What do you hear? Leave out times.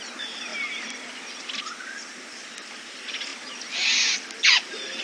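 African wild dogs giving their high, bird-like twittering calls: faint short chirps and glides.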